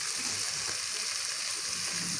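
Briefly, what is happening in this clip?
Diced chicken and green capsicum sizzling in a wok as they are stirred with a wooden spatula: a steady high hiss.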